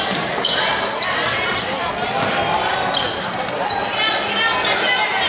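Basketball game on a hardwood gym floor: sneakers squeaking again and again as players cut and stop, a ball bouncing, and voices from players and spectators throughout.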